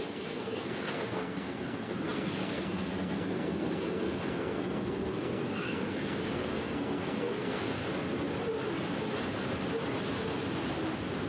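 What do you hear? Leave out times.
Loaded coal hopper cars rolling past with wheels clacking over rail joints and some squeal.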